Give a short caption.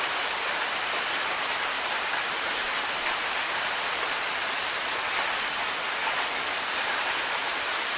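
Steady, even rain.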